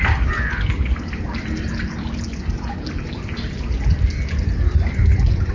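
Water trickling and dripping, under irregular low rumbling thumps on the microphone, the loudest near the end, and a faint steady high-pitched whine.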